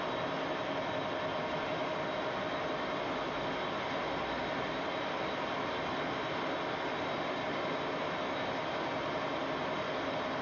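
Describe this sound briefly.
Old metal-turning lathe running and turning a shaft: a steady mechanical whir of the spindle and gearing with a constant whining tone.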